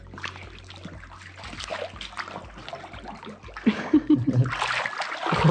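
Water splashing and sloshing as a person clambers onto an inflatable swim float in a pool, getting louder about four seconds in.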